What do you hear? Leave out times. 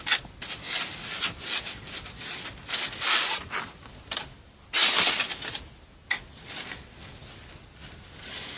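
Painted paper sheets rustling and sliding against each other as they are handled, in irregular scraping bursts.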